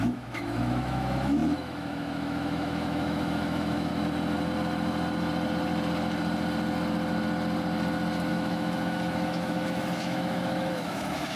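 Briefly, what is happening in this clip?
Hino ten-wheel dump truck's diesel engine held at raised revs with a steady pitch while the hydraulic hoist tips the loaded bed.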